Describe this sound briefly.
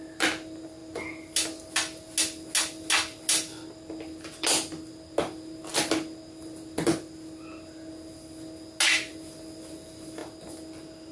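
Red plastic dough scraper knocking against the table in irregular sharp clicks as bread dough is chopped into portions.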